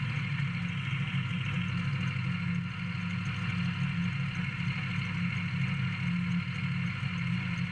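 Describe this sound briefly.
Modified pulling truck's engine running loud and steady with little change in pitch, heard from inside the cab.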